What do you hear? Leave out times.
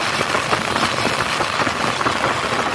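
Single-cylinder diesel engine of a hand tractor running steadily as the tractor works through a flooded rice paddy.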